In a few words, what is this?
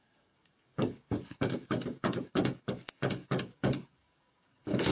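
door knock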